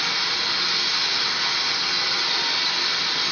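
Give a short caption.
Tap water running steadily from a salon backwash sink faucet into the basin, as an even rushing hiss.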